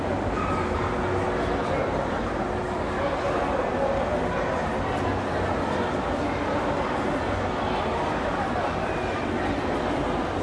Bree Street Taxi Rank, Newtown, Johannesburg, South Africa - Everyone's broadcasting...
A stroll through Bree street taxi rank… I often travel from here… this day, I came for listening… everyone’s “broadcasting” here… I drift across the ground floor level … between parking combies, waiting and lingering people … along the small stalls of the traders… then half a floor up through the “arcade” along the market stalls…
(mini-disk recording)